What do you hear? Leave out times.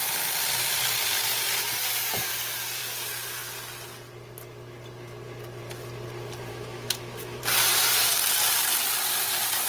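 Corded Harbor Freight Portland 14-inch electric chainsaw cutting through dead peach wood, the chain chewing steadily through the trunk.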